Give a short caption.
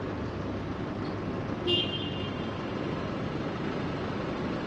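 City street traffic noise heard from a driving car: a steady wash of road and engine noise.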